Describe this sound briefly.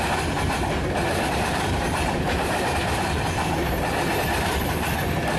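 Norfolk Southern covered hopper cars rolling past close by: a steady rumble with the wheels clattering over the rails, and a brief high-pitched wheel squeal now and then.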